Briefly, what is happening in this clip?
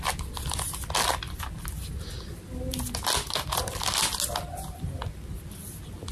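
Plastic layers of a 5x5x5 Rubik's cube being turned, giving short crunchy clicks at irregular intervals.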